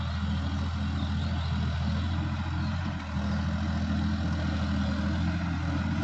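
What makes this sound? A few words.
tractor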